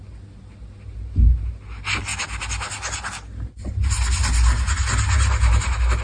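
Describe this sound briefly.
Wet paintbrush scrubbing across cold-pressed watercolour paper in three spells of quick strokes, blending brush-pen colour into a background wash.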